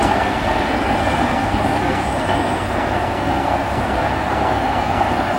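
Freight train's flat wagons and container wagons rolling past, a steady rumble of steel wheels on rail as the tail of the train moves away.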